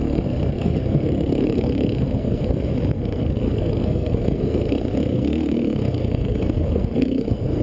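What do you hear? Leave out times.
Sport ATV's engine running hard at close range, its pitch climbing and dropping again and again as the rider works the throttle, with rattles and a few sharp knocks from the quad over rough ground.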